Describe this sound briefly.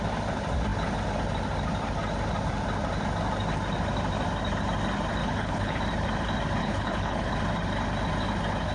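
Scania P380 tipper truck's diesel engine idling steadily while the tipper body is lowered.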